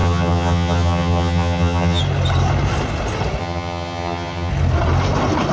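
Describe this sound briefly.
Heavy diesel engine of earthmoving machinery running steadily at a low, even pitch.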